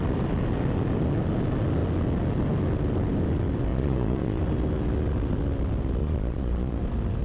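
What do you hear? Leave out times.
Yamaha R3's 321 cc parallel-twin engine running hard at speed during a top-speed run, under heavy wind rush on the camera microphone.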